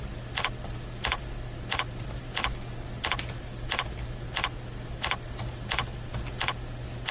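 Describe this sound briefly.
Computer keyboard keystrokes.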